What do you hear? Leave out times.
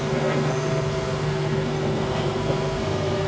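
Excavator's diesel engine running steadily while it works on a demolition site.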